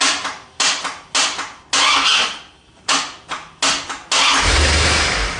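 1992 Corvette's starter clunking hard each time the key is turned, about seven sharp clunks in four seconds without the engine cranking: a failing starter, with the battery and connections good. Near the end comes a longer, louder rumbling noise that lasts about a second and a half and fades.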